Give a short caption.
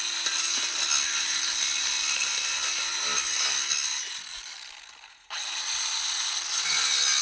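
Ryobi cordless circular saw running and cutting through a cardboard box lid.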